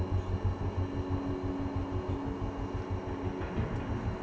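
Boeing 737 cabin noise while taxiing: steady engine hum with a few held tones over an uneven low rumble.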